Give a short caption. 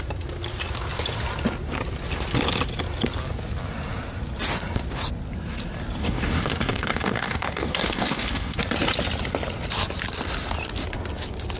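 A climber's metal gear clinking and scraping on rock, mixed with rustling of clothing and handling, in irregular bursts over a steady low rumble.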